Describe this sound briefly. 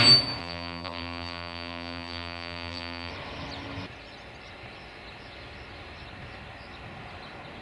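LTE class 480 electric locomotive no. 480 024-5.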